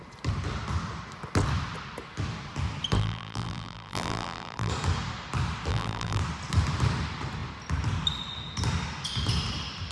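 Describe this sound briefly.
Basketball dribbling on a hardwood gym floor: a steady run of bounces throughout.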